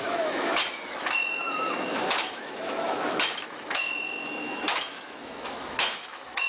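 Repeated sledgehammer blows on a carnival high striker, each sending the puck up to ring the bell at the top: three bell rings about two and a half seconds apart, each a sustained metallic ring, with sharp knocks of the strikes and the puck between them.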